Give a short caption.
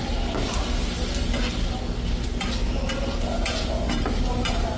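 Sliced kielbasa sausage sizzling faintly in a skillet, with scattered clicks and scrapes of a spatula against the pan as the pieces are turned.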